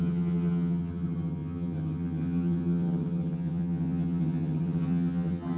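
A 4x4 off-road vehicle's engine revving up over the first second or so, then held at steady high revs until it breaks off shortly before the end.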